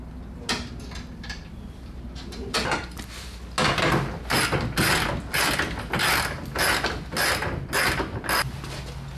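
A hand tool worked in short rasping strokes, about two to three a second for some five seconds, starting about three and a half seconds in, after a few isolated clicks.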